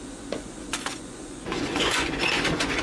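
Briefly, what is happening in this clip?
Kitchen knife work: scattered clicks, taps and clinks of a knife against a glass plate and a wooden cutting board.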